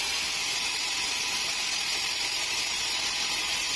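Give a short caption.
Band sawmill's blade sawing lengthwise through a log, with the saw's motor running under it: a loud, steady whine and rush that hardly changes.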